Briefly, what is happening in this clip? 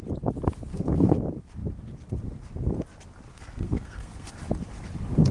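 Footsteps on an asphalt road with wind buffeting the microphone.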